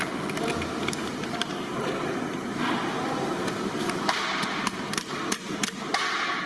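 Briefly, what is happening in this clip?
Busy kitchen clatter: irregular knocks and clanks of utensils and vessels over a steady background noise.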